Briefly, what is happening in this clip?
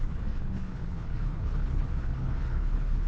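Double-decker bus running, heard from inside on the upper deck: steady engine and road rumble.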